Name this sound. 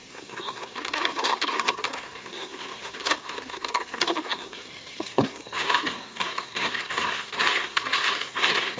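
broom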